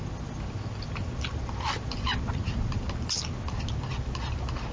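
Close-up chewing of udon noodles: a run of short, wet mouth clicks and smacks, the loudest about three seconds in.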